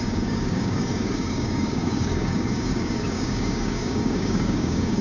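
Air ambulance helicopter running steadily on the landing pad after touchdown, its engines and rotor winding down toward shutdown.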